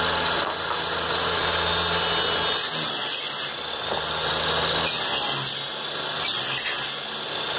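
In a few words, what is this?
table saw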